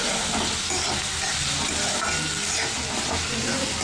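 Chopped onions sizzling in hot oil in a steel kadhai while being stirred, the spoon scraping the pan in repeated strokes about twice a second.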